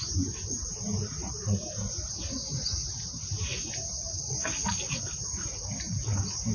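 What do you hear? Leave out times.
Steady, high-pitched insect chorus. Scattered soft clicks and rustles sound over it.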